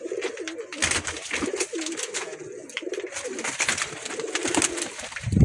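Domestic pigeons cooing, a steady rolling murmur of overlapping coos, with scattered short taps. A dull thump comes about five seconds in.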